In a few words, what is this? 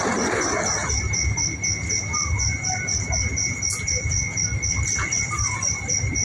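insect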